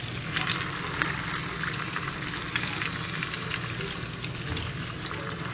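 Battered walleye and crappie pieces frying in hot oil in a pan: a steady sizzle full of fine crackling pops.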